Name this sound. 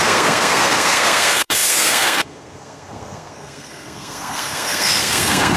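jet engine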